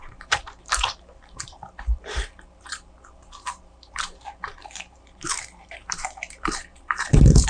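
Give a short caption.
A Shiba Inu chewing and crunching breaded McDonald's fried chicken: irregular crisp crunches and bites.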